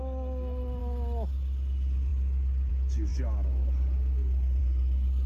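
Isuzu Piazza's G200 four-cylinder engine idling, a steady low rumble that grows slightly louder in the second half.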